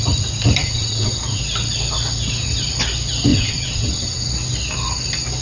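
Steady high-pitched chorus of insects, with a low rumble underneath and a couple of faint knocks.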